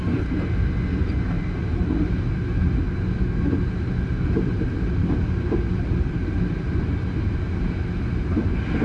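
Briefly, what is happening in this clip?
Hankyu 8000 series electric train running between stations: a steady rumble of wheels on the rails with a faint steady whine over it and a few clicks.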